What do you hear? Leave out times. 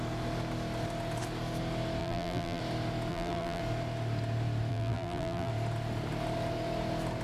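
Side-by-side UTV engine running steadily at trail speed, heard from on board.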